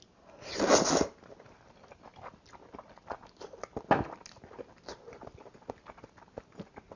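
A loud slurp of noodles about a second in, then close-miked chewing of noodles and ham with many small wet mouth clicks.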